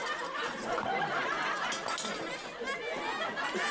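Several voices and laughter mixed together, with a few sharp clicks.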